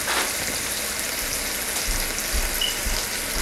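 Shredded chicken and vegetables in a creamy sauce sizzling steadily in a pot on a gas burner, with a single sharp tap right at the end.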